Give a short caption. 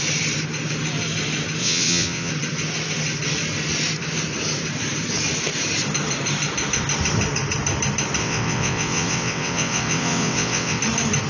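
Forceful breathing through the nose.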